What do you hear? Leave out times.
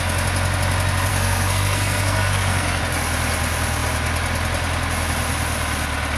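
Caterpillar 930 wheel loader's diesel engine running steadily as the machine drives and lifts its loaded bucket.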